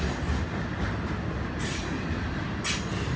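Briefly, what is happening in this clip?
Intermodal container freight train rolling past close by: a steady low rumble of wheels on rail with rapid clicking over the rail joints, and short high-pitched wheel squeals now and then.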